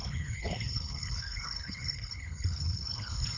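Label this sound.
insects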